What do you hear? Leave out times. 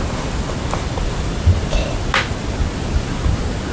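A few sharp clicks over a low steady hiss.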